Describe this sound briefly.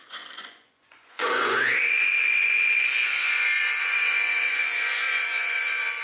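Clamps and wood knocked about on a table saw.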